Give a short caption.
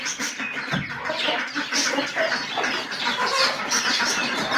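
Several chickens clucking and calling, many short overlapping calls at once.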